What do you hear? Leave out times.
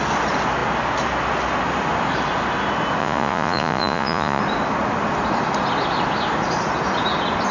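Steady outdoor background hiss with scattered short bird chirps.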